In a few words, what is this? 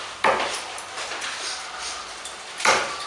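darts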